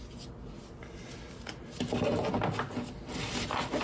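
Handling noise from trading cards and packs: a run of soft clicks and rustles that starts about halfway through and comes in small clusters.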